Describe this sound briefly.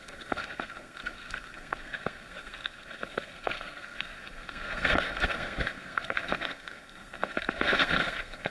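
Mountain bike riding over a dirt singletrack, heard from a chest-mounted action camera: steady tyre and trail noise with small rattles and clicks from the bike over bumps.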